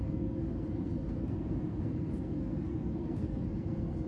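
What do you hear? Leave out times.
Airbus A320neo cabin noise on final approach, heard from a window seat beside the engine: a loud, steady rush of engine and airflow with a low hum and faint steady whining tones, unchanging in level.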